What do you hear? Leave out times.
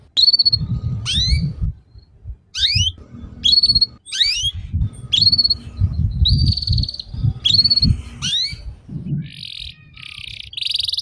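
Domestic canary singing.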